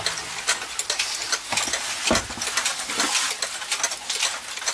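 Several mechanical wall clocks ticking at once, among them an East German cuckoo clock with a swinging pendulum, their ticks overlapping in an uneven patter. A single dull thump a little over two seconds in is the loudest sound.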